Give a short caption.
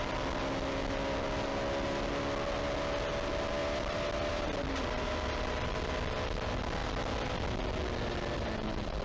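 Honda S2000 race car's four-cylinder engine heard from inside the cockpit at speed.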